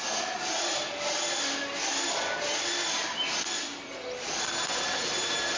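Rhythmic rasping strokes of hand work on a workpiece, about two a second, then easing off into a steadier workshop hiss near the end.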